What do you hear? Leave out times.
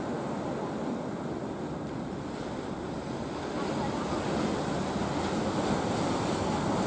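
Surf breaking and washing in the sea inlet, with wind on the microphone.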